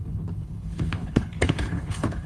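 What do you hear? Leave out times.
Toy packaging handled and opened by hand.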